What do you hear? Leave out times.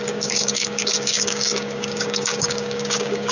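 Plastic wrapping on a tightly wrapped HeroClix miniature being pulled open: faint, irregular crinkling and crackling over a low steady hum.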